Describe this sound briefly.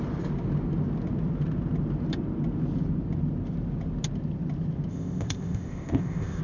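Car driving on town roads, heard from inside the cabin: a steady low rumble of engine and road noise.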